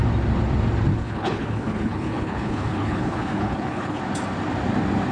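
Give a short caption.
Container freight train hauled by an Aurizon diesel locomotive, its engine drone steady as the wagons roll by, with a few sharp clicks from the wheels and couplings.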